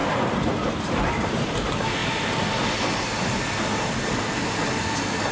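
Log-yard machinery running: a chain log conveyor and a rail-mounted log crane make a steady mechanical din with faint knocks.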